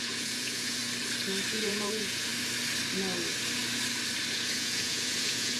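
Tap water running steadily into a sink during hand washing, played back over a hall's loudspeakers.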